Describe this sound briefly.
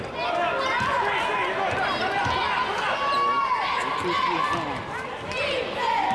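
Live basketball play on a hardwood court: the ball bouncing and thudding, under continual shouts and chatter from players and spectators.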